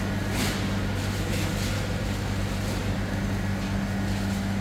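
A steady low mechanical hum with a constant pitch, with a brief rustle about half a second in.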